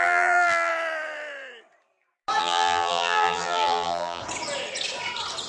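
A horn sounds one long blast that slowly falls in pitch and fades out about two seconds in. After a brief dropout there is a jumble of crowd voices and shouting in the gym, and the same falling horn blast starts again at the very end.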